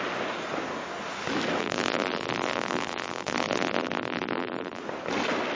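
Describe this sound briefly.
Aerial fireworks going off in a dense, continuous barrage: overlapping bangs of bursting shells and crackling, with a few brief lulls.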